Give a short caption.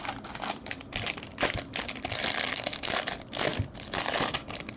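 Foil-wrapped trading card packs crinkling and rustling as they are handled and pulled from a hobby box.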